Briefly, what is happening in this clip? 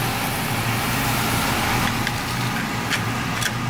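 Steady mechanical hum with an even noise over it, and a few sharp clicks.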